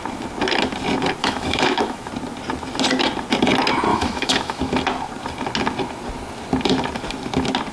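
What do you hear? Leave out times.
Fingers hand-tightening threaded CPU cooler standoffs onto the backplate pins of a motherboard: irregular small clicks and scratches.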